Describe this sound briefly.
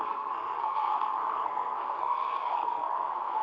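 Steady, muffled hiss concentrated in the midrange, with no distinct events.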